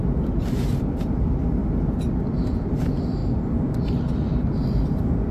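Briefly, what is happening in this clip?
Steady low roar of an Airbus A340-600 cabin in cruise, engine and airflow noise, with a few light clicks.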